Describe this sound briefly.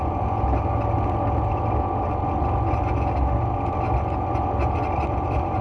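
ATV engine running steadily under way on a dirt track.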